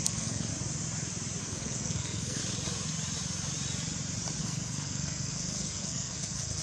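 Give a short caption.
Steady outdoor background noise: a continuous high hiss over a low rumble.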